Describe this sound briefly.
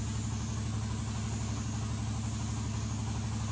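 A steady low mechanical drone, like an idling engine, with a constant hiss over it; it does not change.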